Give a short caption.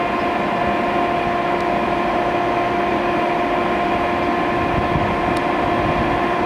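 Red Bombardier Talent 2 electric multiple unit moving slowly past a station platform, its electrical equipment giving a steady hum with several whining tones that hold their pitch over the rumble of the train.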